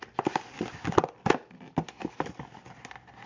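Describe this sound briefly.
Stiff clear plastic packaging and its foil-covered card insert crinkling, creaking and clicking as a mini drone is worked loose from a tight fit by hand.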